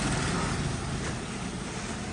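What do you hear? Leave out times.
A motor vehicle's engine passing by.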